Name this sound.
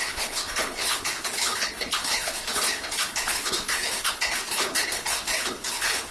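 plastic bag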